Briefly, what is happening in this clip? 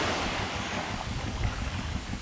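Water rushing and splashing against a moving boat's hull, with wind buffeting the microphone.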